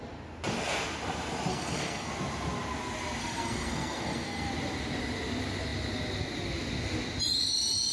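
London Underground S Stock train running into an underground station platform. It starts abruptly about half a second in, with a whine that falls steadily in pitch as the train slows over the rumble of the wheels, then loud, high-pitched wheel and brake squealing near the end as it draws to a halt.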